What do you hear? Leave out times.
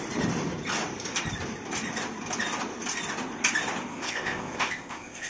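Loaded cargo truck driving slowly across a steel ferry pontoon and ramp, its diesel engine running under load, with repeated knocks and clanks as the wheels roll over the plates.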